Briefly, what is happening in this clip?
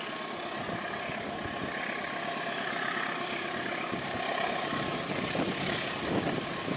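Diesel-electric locomotive hauling a long passenger train on a hill grade, its engine running steadily and growing louder as it approaches.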